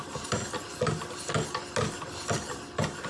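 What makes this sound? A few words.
knife sharpener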